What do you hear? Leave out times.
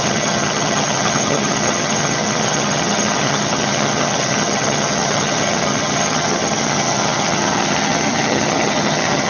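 Large diesel engine of a Morbark 40/36 whole-tree chipper running steadily at an even speed, with no revving or change in pitch.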